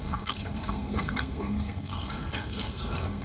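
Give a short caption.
A person chewing fufu with peanut and water leaf soup, with wet mouth sounds and many short sharp clicks and smacks.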